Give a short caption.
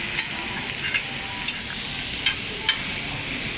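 Meat and vegetables sizzling steadily on a cast iron jingisukan dome grill plate.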